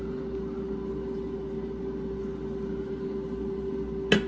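A steady background hum with one constant low tone, like a running kitchen appliance, and a single sharp click near the end.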